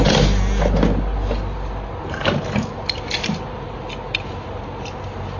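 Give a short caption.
Die-cast toy cars clinking and clacking against each other and the tray as they are handled.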